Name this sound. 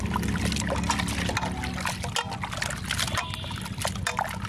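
water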